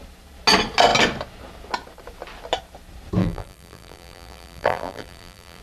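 A bowl and a silicone spatula knocking and clinking against stainless steel pots as sliced onions are tipped in. There are about half a dozen sharp knocks, the loudest a pair about a second in, and a duller thud past the middle.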